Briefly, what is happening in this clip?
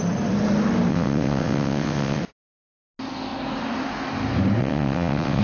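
Ferrari 458 Italia's naturally aspirated V8 through an aftermarket Novitec exhaust, revved over and over, the pitch rising and falling with each blip.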